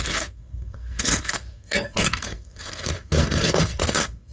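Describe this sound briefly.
Korean 500-won coins clinking against one another as they are slid and picked out by hand: about ten short bursts of metallic chinking with brief silences between.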